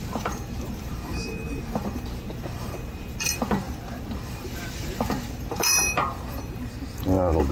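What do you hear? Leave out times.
Scattered sharp steel-on-steel clinks as the English wheel's acme-threaded jack screw is turned down by hand with its tube handle in the steel post. About five clinks stand out.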